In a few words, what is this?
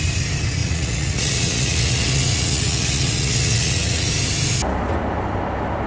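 powder coating gun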